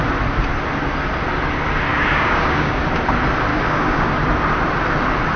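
Mazda ND Roadster on the move: steady wind and road noise over a low rumble, with the rushing noise swelling briefly about two seconds in.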